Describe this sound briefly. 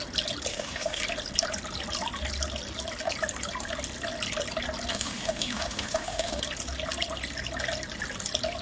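Aquarium water trickling and bubbling steadily, a dense patter of small drips and bursting bubbles over a wavering gurgle.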